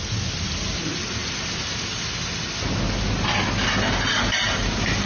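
Meat and vegetable stew sizzling and bubbling in a hot pan fresh from a wood-fired oven. It gets louder about three seconds in, with a few sharp crackles near the end.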